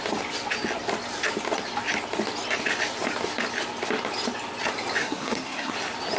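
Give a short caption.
Hand reamer being twisted in a hole in a plastic tackle box lid, shaving the plastic to widen the hole.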